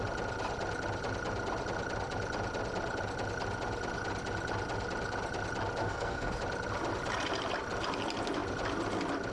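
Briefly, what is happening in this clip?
Drill press running with a step drill bit, deburring the backs of freshly drilled holes in a metal plate: a steady motor hum with a high whine and the bit cutting at the hole edges.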